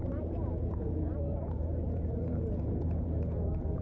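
Indistinct chatter of many players' voices across pickleball courts, with scattered sharp pops of paddles striking plastic pickleballs, over a steady low rumble.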